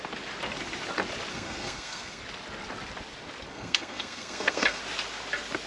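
Wind buffeting the microphone over the rush of water along a sailing catamaran's hulls, with scattered sharp clicks and knocks from lines and deck hardware as the crew handle the sail, the busiest about three and a half to four and a half seconds in.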